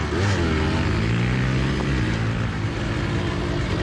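Enduro dirt bike engine ridden hard off-road, revving up and down with the throttle in the first second, then settling into a steadier, lower run.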